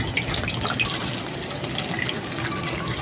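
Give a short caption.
Large potato chunks frying in hot mustard oil in a kadai: a steady sizzle dotted with crackles.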